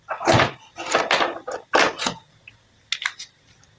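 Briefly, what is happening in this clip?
Wires and small parts being handled on a workbench: a few short rustles and clicks.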